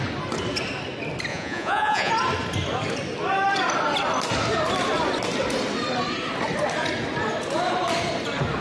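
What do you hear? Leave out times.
Badminton rally in an echoing indoor hall: short sharp racket strikes on the shuttlecock and shoe sounds on the court.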